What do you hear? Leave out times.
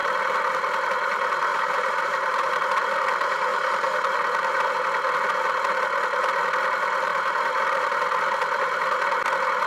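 Volkswagen vehicle's engine running at a steady, unchanging pitch.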